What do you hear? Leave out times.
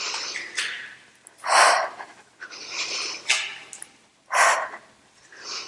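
A woman's hard breathing from exertion during dumbbell step-ups.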